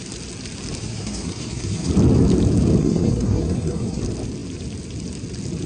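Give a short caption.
Heavy rain falling steadily in a thunderstorm, with three low rumbles of thunder.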